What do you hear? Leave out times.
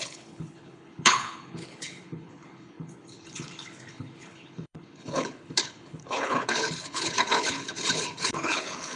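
Spatula stirring a watery biryani masala in a pan: sloshing liquid and short scraping strokes.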